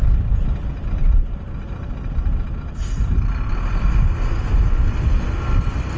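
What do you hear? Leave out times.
SHACMAN dump truck's diesel engine running steadily.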